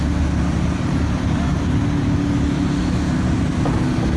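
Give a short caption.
Street traffic: cars driving by over a steady low engine hum.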